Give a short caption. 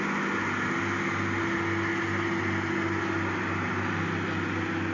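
Diesel engines of heavily loaded goods trucks running steadily as they pull slowly past, their low engine note shifting gradually in pitch.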